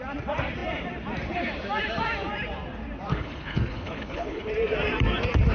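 Five-a-side football in play on artificial turf: distant players' shouts and calls, with ball kicks and running feet. A sharp thump near the end is the loudest sound.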